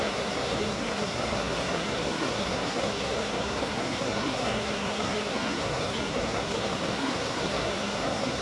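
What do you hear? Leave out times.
Water pouring over a low dam spillway and rushing over rocks in a shallow river: a steady, even rush of water that does not change.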